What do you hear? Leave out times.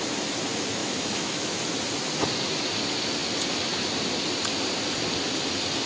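Steady hissing outdoor background noise, with a few scattered soft clicks and faint short high chirps.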